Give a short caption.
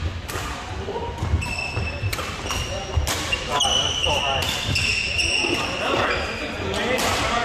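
Badminton rackets smacking shuttlecocks in sharp, irregular cracks that echo in a large hall. Sneakers squeak in short high chirps on the wooden court floor. Indistinct players' voices run underneath.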